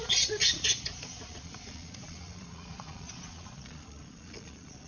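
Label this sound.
monkey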